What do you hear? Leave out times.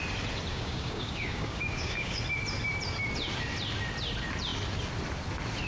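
Woodland songbirds singing.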